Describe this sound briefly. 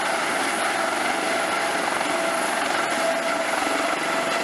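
Air-medical helicopter with a fenestron tail running on the pad.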